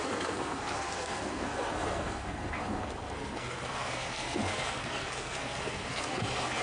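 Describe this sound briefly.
Small sea waves lapping and washing over shoreline rocks, a steady wash of water.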